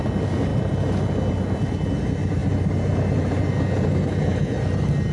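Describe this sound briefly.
Light aircraft's engine running steadily, heard from inside the cockpit as a dense low drone.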